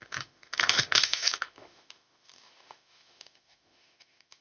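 Plastic packaging tearing and crinkling in a loud burst lasting about a second and a half, followed by scattered faint clicks and rustles as it is handled.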